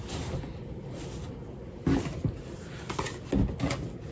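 Items being rummaged through and handled in a box: a few scattered knocks and light thuds, the loudest about three and a half seconds in.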